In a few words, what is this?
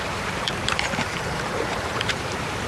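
river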